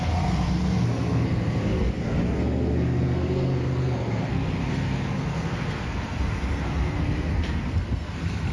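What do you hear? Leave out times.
Road traffic passing on a multi-lane street.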